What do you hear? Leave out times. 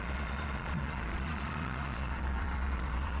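Chevrolet C6500 medium-duty truck's engine idling steadily.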